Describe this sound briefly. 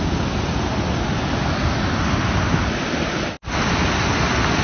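River water pouring over a low dam: a steady, loud rushing noise.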